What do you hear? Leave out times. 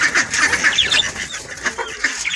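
Ducks calling and chattering in a poultry pen, over rustling as old bedding is cleared out of a nest corner by hand.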